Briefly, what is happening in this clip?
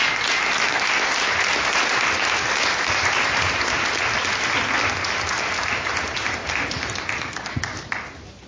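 Theatre audience applauding.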